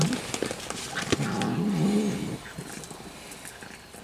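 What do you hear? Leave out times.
A cat growling low over food.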